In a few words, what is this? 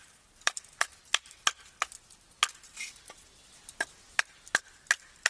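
hatchet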